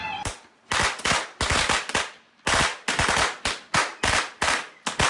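Fireworks going off at ground level in a rapid, irregular string of loud, sharp bangs, about three a second, starting about half a second in.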